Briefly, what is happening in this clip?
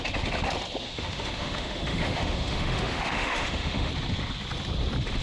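Mountain bike rolling fast down a dirt singletrack: tyres on dirt and the bike rattling over bumps, with steady rumble from wind on the microphone.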